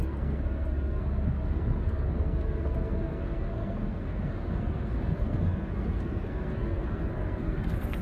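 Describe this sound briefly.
Car cabin noise while driving.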